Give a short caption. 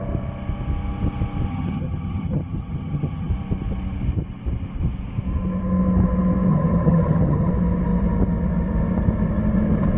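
Yamaha Tracer motorcycle engine running under way, with wind noise.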